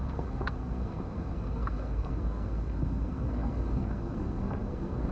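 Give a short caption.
Steady wind rumble on the microphone, with small waves lapping at the shore.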